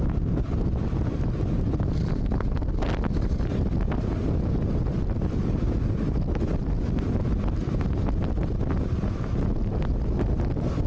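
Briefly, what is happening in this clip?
Wind buffeting the microphone of a camera carried on a moving bicycle: a loud, steady rumble, with scattered small clicks.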